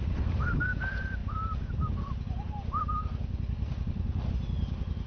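An engine idling steadily with a low, even rumble, and a few short whistled notes at varying pitch over it during the first few seconds.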